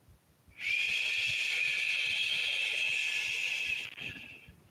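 A woman's long exhaled "shhh", the qigong "xu" healing sound for the liver. It starts about a second in, runs for about four seconds and fades out near the end.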